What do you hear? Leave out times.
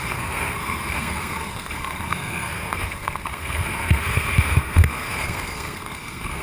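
Snowboard sliding over slushy spring snow: a steady scraping hiss from the base and edges, with scattered sharp knocks and clatter as the board rides over ruts and icy patches.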